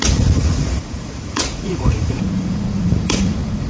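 A baseball smacking into a leather glove, three sharp pops about a second and a half apart.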